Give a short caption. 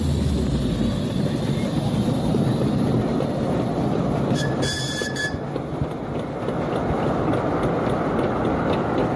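A 7¼ in gauge miniature steam locomotive hissing steam.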